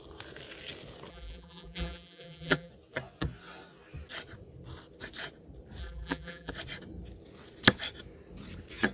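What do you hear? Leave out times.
Kitchen knife slicing food on a wooden cutting board: scattered sharp knocks of the blade on the wood, with rubbing and scraping between them.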